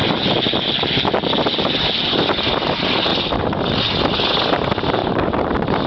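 Mud-covered pickup truck's engine running loud as it drives through a mud pit, mixed with wind rumbling on the microphone.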